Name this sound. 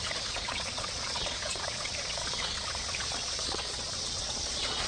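waterfall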